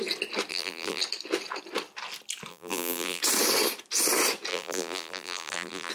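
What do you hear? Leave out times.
Close-up eating of jjamppong, spicy Korean seafood noodle soup.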